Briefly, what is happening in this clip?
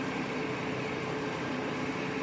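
Self-loading concrete mixer's diesel engine running steadily, driving the drum as it discharges concrete down the chute.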